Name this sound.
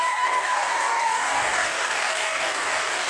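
audience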